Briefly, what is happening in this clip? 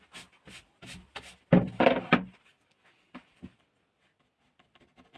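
Electric hand planer running on a wooden slab, its motor whine dipping and rising in pitch.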